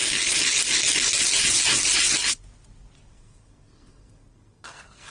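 Stainless steel screw head being rubbed back and forth on a sheet of sandpaper, a steady rasping scratch that grinds down the head so it can sit flush. The scraping stops about two and a half seconds in, and a faint brief rustle follows near the end.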